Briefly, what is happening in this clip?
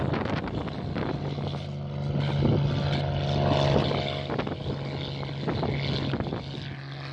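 Single-engine propeller aircraft's piston engine running with a steady drone.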